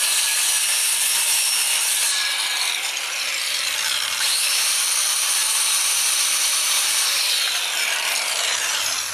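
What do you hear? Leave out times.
Corded 12-amp circular saw running and cutting repeated crosscut kerfs into a pine 2x8 along marked lines to notch out a window sill. It runs loud and fairly steady, changing a little as it moves from cut to cut.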